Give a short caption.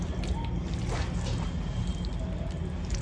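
Silicone spatula stirring and folding chopped chicken and bacon into thick béchamel sauce in a skillet: soft wet squelching and scraping with a few light clicks, over a steady low hum.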